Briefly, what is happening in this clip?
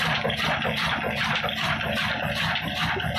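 Old 22 HP 'black' diesel engine running steadily while it drives a flour mill by a flat belt.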